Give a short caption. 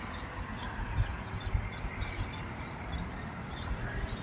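Outdoor ambience: small birds chirping in many short, high calls over a steady low rumble of street traffic and wind.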